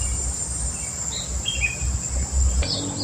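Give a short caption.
Tropical forest ambience: a steady high-pitched insect drone.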